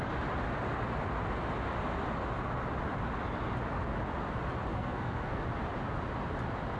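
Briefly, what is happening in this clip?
Steady low city rumble: a circling police helicopter heard against ongoing urban traffic.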